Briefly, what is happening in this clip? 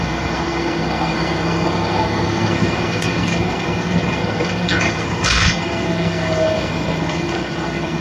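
Volvo Wright Eclipse Urban single-deck bus heard from inside the passenger saloon while on the move.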